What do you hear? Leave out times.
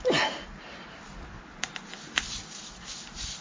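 Air hissing out of the punctured rear tyre of a KTM 890 Duke R as a tyre-plug tool is worked in the hole: two short bursts.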